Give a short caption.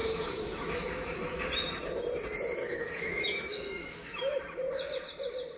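Dawn chorus.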